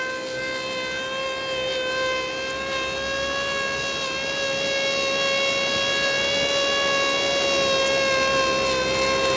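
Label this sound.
model train motor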